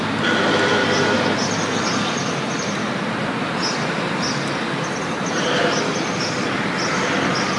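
Outdoor ambience: a steady background hiss with small birds chirping over and over in short, high notes.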